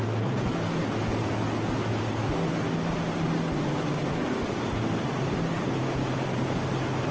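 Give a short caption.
Mountain river rapids rushing over boulders: a steady, unbroken noise of running water.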